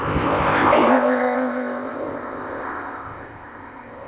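BMW M240i's inline-six engine under hard acceleration as the car goes by. A rushing sound swells to a peak about a second in, then a steady engine note slowly fades, dropping a little in pitch near the end.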